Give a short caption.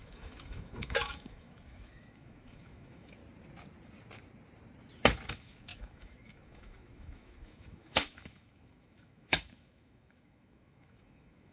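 Dry branches being chopped and broken with a long-handled hand tool.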